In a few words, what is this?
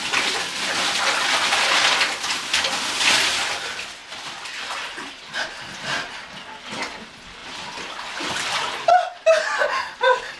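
ice cubes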